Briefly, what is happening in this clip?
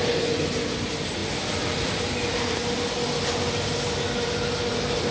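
Rotary ampoule washing machine running: a steady mechanical drone with a constant high tone over it, the carousel turning without a break.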